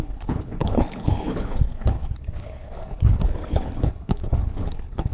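Close-up eating sounds: chewing with wet mouth clicks and smacks, and fingers squishing and mixing rice on a plate, as irregular short clicks.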